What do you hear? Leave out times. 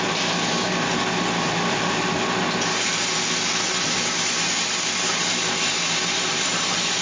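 Cutting torch hissing steadily as it cuts through a steel shipping skid.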